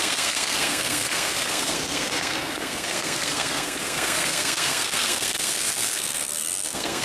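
Mountain bikes riding past on a dirt forest trail: knobby tyres crackling and crunching over soil and dry leaves. A brief high whine comes near the end.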